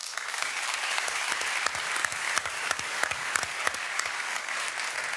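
Audience applauding steadily, many dense claps.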